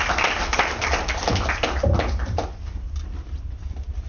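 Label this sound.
applause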